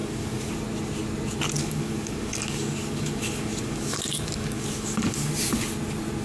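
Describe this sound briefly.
Dirty water and clumps of sludge draining from a washing machine's hose into a plastic tub, dripping and splashing.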